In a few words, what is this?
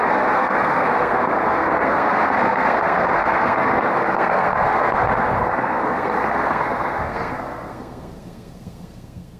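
audience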